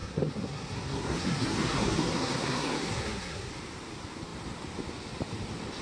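Sea surf washing onto the beach, swelling louder about two seconds in and easing off, with wind buffeting the microphone.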